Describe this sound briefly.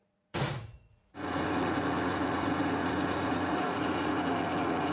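Two strokes of a hand file on a steel plate.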